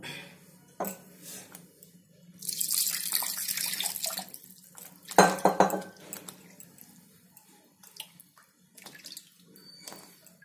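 Water running into a mixer-grinder jar for about two seconds to rinse out the last of the spinach paste, followed just past halfway by a louder slosh and knock, with scattered small knocks around it.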